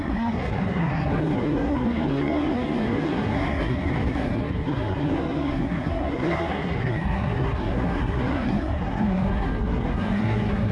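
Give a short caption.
Suzuki motocross bike's engine, heard from the rider's helmet, revving up and down over and over as it is ridden hard along a dirt track.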